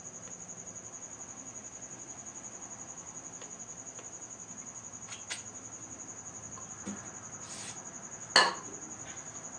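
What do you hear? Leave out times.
Sparse metal clinks and knocks from engine main bearing caps and bearing shells being handled while the plastigauge is cleaned off them.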